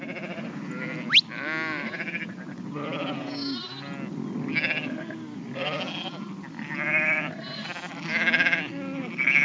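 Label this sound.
animal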